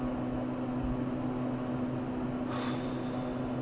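Elevator car running: a steady hum with one strong held tone, and a short breathy hiss about three seconds in.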